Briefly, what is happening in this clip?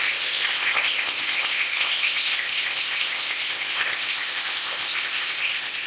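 Frikadellen (minced-meat patties) frying in hot oil in a pan: a steady sizzling hiss with many small crackles and pops.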